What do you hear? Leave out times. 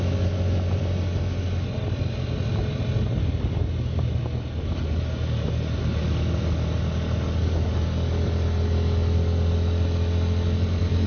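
Motorcycle engine of a motorized tricycle running steadily while under way, its low engine note shifting slightly a few times.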